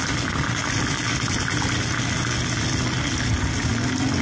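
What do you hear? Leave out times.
Pot boiling on a portable gas camping stove.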